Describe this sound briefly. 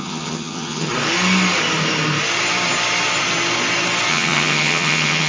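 Oster countertop blender running at full speed, blending a thick mixture of pumpkin, milk, cream cheese and condensed milk.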